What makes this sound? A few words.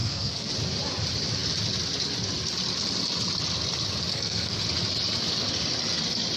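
water feature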